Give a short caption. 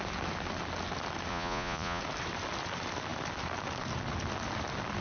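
Heavy rain falling steadily on a flooded street.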